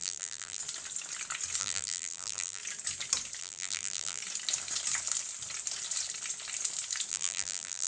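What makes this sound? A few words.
frying food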